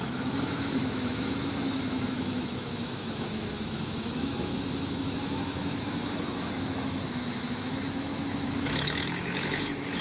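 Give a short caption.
Heavy machinery engines running steadily: a low hum that wavers slightly in pitch under a constant hiss, with no break.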